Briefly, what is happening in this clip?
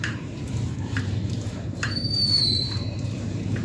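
Knife cutting down through set carrot barfi, its blade clicking against the glass dish a few times.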